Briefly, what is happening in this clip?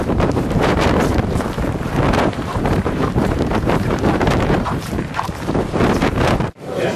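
Wind buffeting the camera microphone.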